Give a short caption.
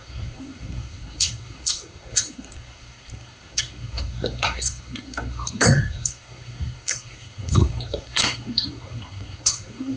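Close-up eating sounds: irregular wet mouth clicks and lip smacks of people chewing squid adobo and rice.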